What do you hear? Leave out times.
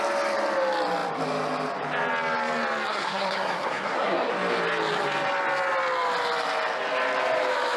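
Race car engines on the circuit at high revs, their pitch sliding down and rising again several times as the cars shift gears and pass.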